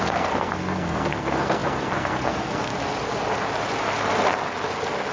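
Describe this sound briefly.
Nissan Frontier pickup truck rolling slowly over gravel: tyres crunching on loose stones with the engine running low underneath.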